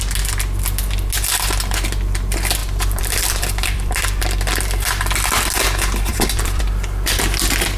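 Foil wrapper of a Panini Select basketball card pack being torn open and crinkled by hand, in irregular sharp crackles.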